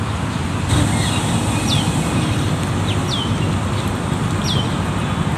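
A bird repeating a short high call that slides downward, about every one to one and a half seconds, over a steady low outdoor rumble.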